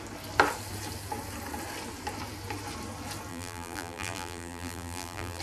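Silicone spatula stirring minced beef and onion filling in a nonstick frying pan, over a steady low sizzle of frying. A couple of sharp taps against the pan come near the start.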